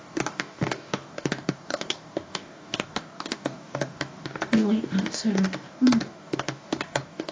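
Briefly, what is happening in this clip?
Long acrylic fingernails tapping and scratching on a glossy vinyl cosmetic bag and its handle: a quick, irregular run of light clicks and scratches.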